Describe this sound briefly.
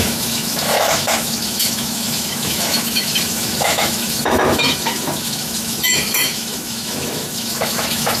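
Kitchen tap running into a stainless steel sink while dishes are rinsed, with several clinks and knocks of plates and dishware.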